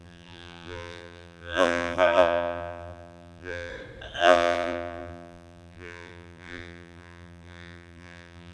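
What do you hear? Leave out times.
A person's voice gasping and crying out in a string of breathy bursts.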